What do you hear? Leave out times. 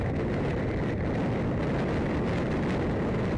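Loud wind noise buffeting a helmet camera's microphone at motorway speed, drowning out the motorcycle, with a faint steady high whistle.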